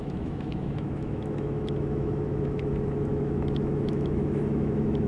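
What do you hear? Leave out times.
Steady engine hum and road noise inside the cab of a 2018 Ram pickup pulling a heavy fifth-wheel camper uphill.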